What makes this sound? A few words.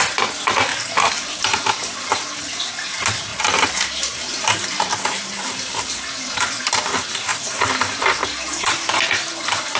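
clicks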